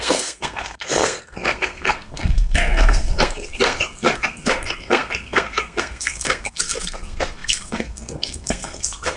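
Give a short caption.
Instant noodles being slurped and chewed: wet slurps and smacking chews.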